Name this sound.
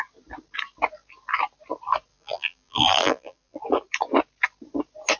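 chewing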